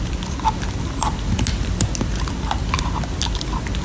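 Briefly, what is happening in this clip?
Beagle puppy chewing a plastic whiffle ball: faint, irregular clicks and crackles of the hard plastic cracking under his teeth.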